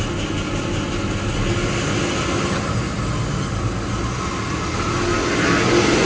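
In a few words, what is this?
boat engine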